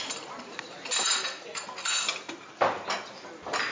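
Ceramic dishes and metal cutlery clinking and clattering at a buffet, a few separate clatters over a background of room noise.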